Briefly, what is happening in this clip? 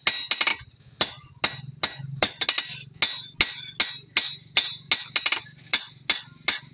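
Hand hammer striking a metal blade on a post anvil.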